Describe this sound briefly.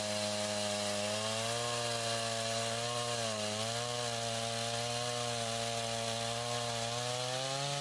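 Stihl MS 381 two-stroke chainsaw with a 36-inch welded bar ripping lengthwise along a log, its engine pitch wavering under load; the revs in the cut are too low, so the chain grabs a little.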